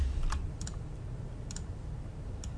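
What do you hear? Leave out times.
Computer keyboard typing.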